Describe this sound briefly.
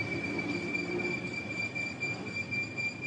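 Metal being cut on a machine tool.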